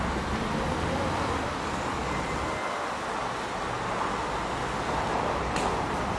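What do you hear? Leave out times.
Steady traffic noise from a busy multi-lane city street, the mixed sound of many car and van engines with no single vehicle standing out.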